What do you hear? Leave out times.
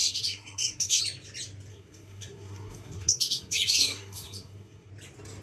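Lovebirds calling in their breeding cages: short, sharp, high-pitched chirps that come in irregular bursts again and again, with a few dull bumps in between.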